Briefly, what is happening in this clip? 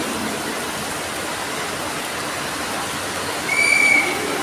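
Rain falling steadily on shallow floodwater, a continuous hiss.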